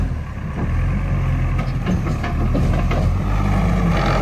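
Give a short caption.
JCB 3DX backhoe loader's Kirloskar diesel engine running steadily, its pitch and level rising and falling as the machine works under load.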